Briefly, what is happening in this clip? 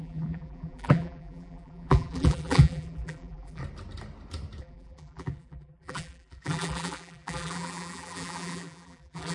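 Plastic cup and lid of a personal blender knocking and clicking as they are handled, screwed together and set on the base.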